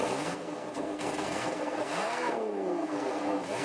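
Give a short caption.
2020 Lotus Evora GT's supercharged Toyota 3.5-litre V6 blipped several times through its single centre-exit sports exhaust, the revs rising and falling.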